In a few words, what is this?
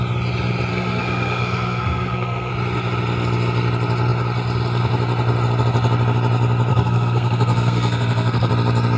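combine harvester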